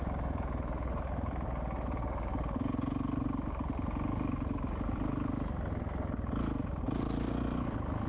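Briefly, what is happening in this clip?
Dirt bike engine running under load as it is ridden along a dirt track, its pitch repeatedly rising and falling with the throttle.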